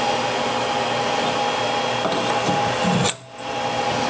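A small electric motor running steadily, a whirring hiss with a faint whine, breaking off for a moment about three seconds in and then starting again.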